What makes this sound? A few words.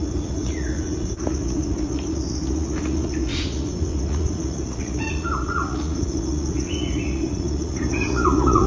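bird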